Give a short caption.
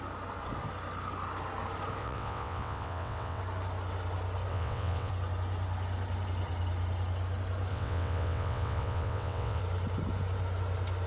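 Suzuki Carry kei truck's engine idling steadily.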